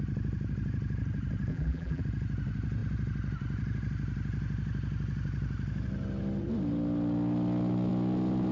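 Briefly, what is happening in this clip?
A custom Harley-Davidson V-Rod's V-twin idling steadily through its short twin exhaust.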